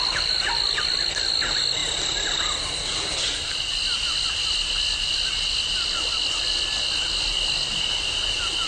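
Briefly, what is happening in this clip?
Rice-field ambience: insects trilling steadily in high, continuous tones.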